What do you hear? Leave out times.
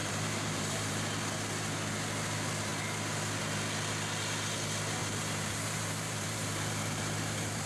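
Heavy diesel machinery of a blasthole drill rig and crane truck running steadily at constant engine speed: a low, even hum under a broad hiss.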